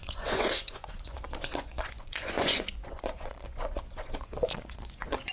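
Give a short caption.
Close-miked eating of saucy noodles.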